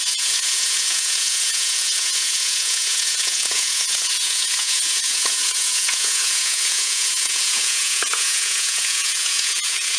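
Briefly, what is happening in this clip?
Duck paupiettes sizzling as they brown in hot oil in the non-stick bowl of a Cookeo multicooker in browning mode.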